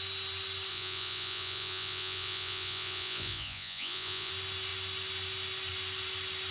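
Cordless drill running at speed as its twist bit bores a pilot hole through 3/4-inch PVC pipe: a steady motor whine that slows briefly about halfway through, dips again near the end, then stops.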